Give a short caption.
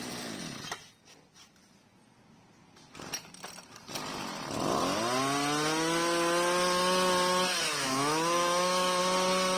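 Small two-stroke petrol brush cutter engine revved up and held at high revs.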